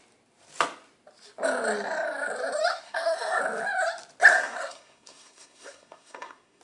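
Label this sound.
dog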